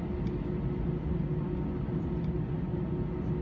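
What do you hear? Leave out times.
Jet airliner taxiing, heard from inside the passenger cabin: a steady low drone of engines and cabin air with a steady hum running through it.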